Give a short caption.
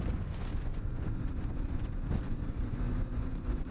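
Yamaha FZ25's 249 cc single-cylinder engine running through its stock exhaust at highway speed, its note climbing several times as the rider opens the throttle. Heavy wind buffets the microphone throughout.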